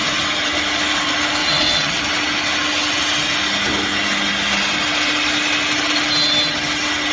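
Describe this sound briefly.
MC1325 CNC router's electric spindle running at speed with a steady whine while its small bit cuts into plywood.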